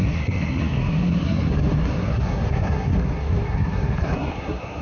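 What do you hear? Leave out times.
Vehicle engines running at low speed as a trailered boat is pulled past.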